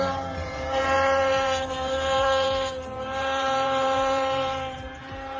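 Two-stroke mountain snowmobile running at high revs as it climbs through deep powder. It has a steady, high engine note that swells and eases several times and drops away about four and a half seconds in as the sled moves off up the hill.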